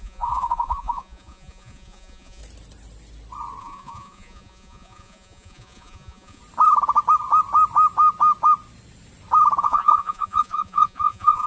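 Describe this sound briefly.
Zebra dove (perkutut) cooing.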